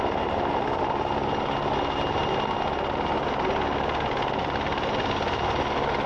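PZL W-3 Sokol twin-turbine helicopter hovering, its rotor beating in a steady, fast rhythm, with a thin steady whine above it.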